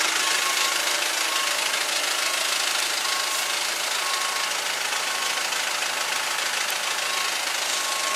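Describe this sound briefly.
Yale forklift's engine running steadily while it holds the load in position.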